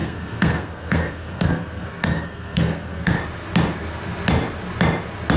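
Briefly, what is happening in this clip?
Blacksmith's hand hammer striking a red-hot wrought-iron axe head on an anvil as the blade is forged to shape.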